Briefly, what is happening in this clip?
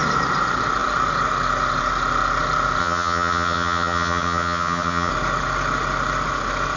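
A boat's engine running steadily with an even, idle-like hum.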